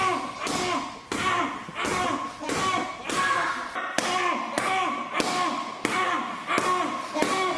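Boxing-glove punches landing on a bare stomach in quick succession, over a dozen at about two a second, each thud followed by a short pitched sound.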